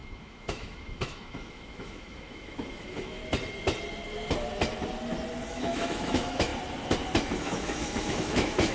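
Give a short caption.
JR East 205 series 5000 electric commuter train pulling out and accelerating past.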